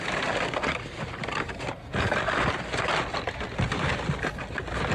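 Hot Wheels blister cards rustling and clacking against each other as a hand rummages through a cardboard bin of them, a jumble of crinkles and small clicks that is loudest a couple of seconds in.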